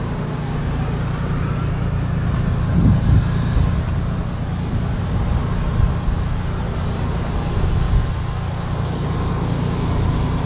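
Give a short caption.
Steady hiss of a spray wand jetting a stream onto a clay barrel-tile roof, over a low steady rumble.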